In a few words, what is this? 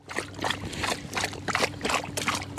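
dog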